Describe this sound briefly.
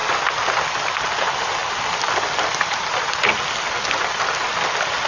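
Steady rain falling, with a handful of single drops striking close by as sharp ticks.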